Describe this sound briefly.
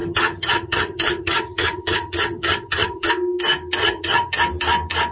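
Hand file rasping back and forth on the twisted steel spiral of an auger drill bit, in even strokes.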